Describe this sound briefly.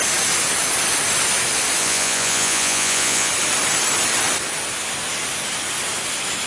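Ryobi 4-inch angle grinder with a diamond blade scoring a concrete patio stone.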